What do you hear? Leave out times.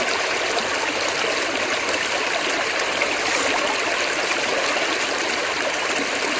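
Creek water rushing steadily down a metal gold-prospecting sluice box.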